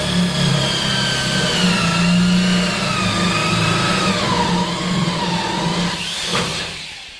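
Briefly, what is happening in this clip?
Electric drill with a spade bit boring a hole through a wooden board, its motor whine slowly dropping in pitch as the bit bites into the wood.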